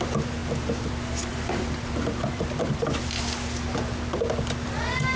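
Scattered plastic clicks and small knocks as a battery pack is pushed into the bottom of a Ring Video Doorbell 3, the sharpest click right at the start. About four and a half seconds in comes a short high squeal that rises and falls in pitch.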